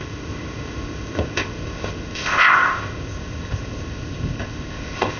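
Can of expanding spray foam hissing in one short spurt, about halfway through, as foam is squirted into the hole around a gas line in the floor. A single sharp click comes near the end.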